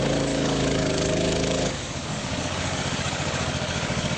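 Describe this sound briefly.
A 212cc Predator single-cylinder four-stroke engine drives a Mudskipper longtail mud motor under way, with water splashing around the stern.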